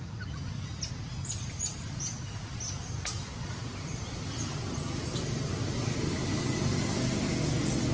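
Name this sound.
ambience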